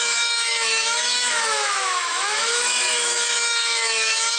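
Electric hand planer running and shaving a 2x4 wheelbarrow handle: a steady motor whine with the hiss of cutting wood, dipping briefly in pitch about two seconds in before recovering.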